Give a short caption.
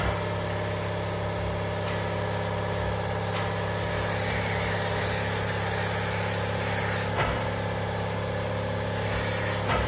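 Semi-truck diesel engine idling steadily, with three hisses of compressed air escaping from a three-way Eaton air shift knob as its switches are flipped.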